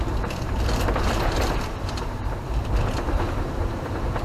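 Motorhome driving along a wet road, heard from inside the cab: a steady low engine and road rumble with tyre noise from the wet surface, small rattles, and a louder swell about a second in.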